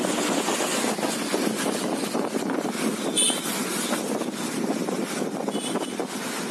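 Steady rushing of fast-flowing floodwater swirling around a bridge pier.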